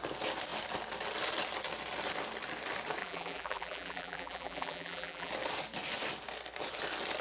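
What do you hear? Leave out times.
Crumpled newspaper packing rustling and crinkling as it is pulled and torn out of a cardboard box.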